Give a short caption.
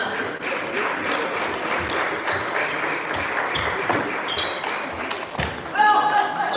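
Table tennis ball clicking off rackets and the table in rallies, with many more ball clicks from neighbouring tables and a murmur of indistinct voices in a large sports hall.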